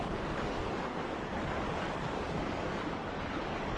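Steady rush of a river rapid's whitewater churning and splashing around an inflatable packraft, heard from on the boat.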